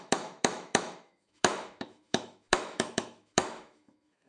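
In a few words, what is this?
rotary tool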